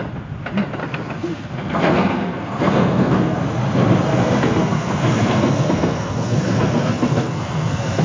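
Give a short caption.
Electric multiple-unit commuter train approaching and passing close by, its wheels rumbling along the rails and clacking over the joints, with a faint high whine on top.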